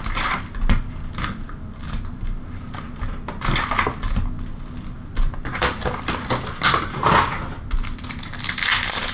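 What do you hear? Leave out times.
Trading card pack wrappers, Skybox Metal Universe hockey packs, being torn open and crinkled by hand, in irregular scratchy bursts.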